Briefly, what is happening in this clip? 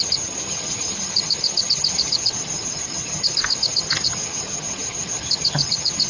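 Insects calling.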